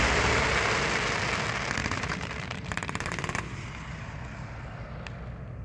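Aerial fireworks: the rumble of earlier bursts dies away, then a rapid volley of crackling pops sounds for just under a second about halfway through. A faint tail follows.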